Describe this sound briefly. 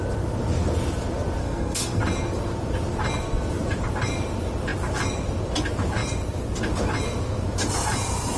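Cab of an EMD F59PH diesel locomotive in motion: a steady low engine and running rumble.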